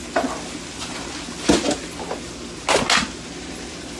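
Kitchen things being handled at the stove, a plastic food container and utensils: one sharp knock a little under two seconds in, then two quick knocks about three seconds in, with faint clicks between.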